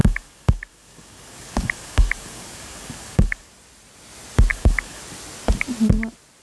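Fingertip taps on a touchscreen while typing on the on-screen keyboard: about nine sharp taps at an uneven pace, several followed by a brief high tick.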